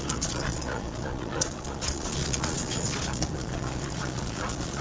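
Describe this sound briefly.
Two dogs play-fighting: scuffling with many short sharp noises and brief dog vocalisations, over a steady low hum.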